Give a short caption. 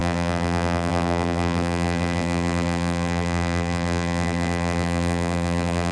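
Helicopter's engine and rotor running steadily in flight, heard from inside the cabin: a loud, even hum with deep steady tones that does not change.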